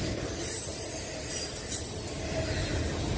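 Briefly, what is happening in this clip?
Double-stack intermodal freight train rolling past: a steady rumble of well-car wheels on the rails, with high-pitched wheel squeal coming and going throughout.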